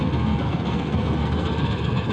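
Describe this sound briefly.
Malkit self-propelled combine harvester running steadily as it harvests rice.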